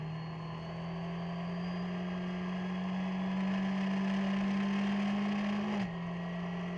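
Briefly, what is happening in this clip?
Onboard sound of a Skip Barber formula race car's 2.0-litre SOHC four-cylinder engine at racing speed.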